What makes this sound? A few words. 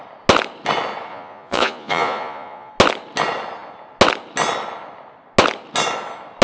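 pistol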